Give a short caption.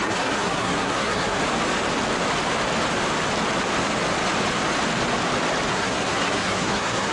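Kanarra Creek running high and fast over rocks: a loud, steady rush of whitewater.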